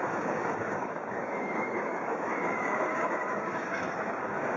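Big Thunder Mountain Railroad mine-train roller coaster running fast along its track, heard from on board as a steady rattling rumble of the cars. A thin high squeal comes in for a second or two in the middle.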